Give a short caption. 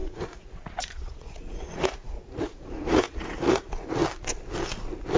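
Crushed ice being crunched and chewed close to the microphone: a rapid, continuous run of crisp crunches.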